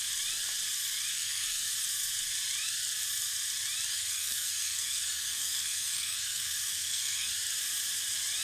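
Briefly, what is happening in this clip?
A forest insect chorus: a steady, loud, high-pitched buzzing.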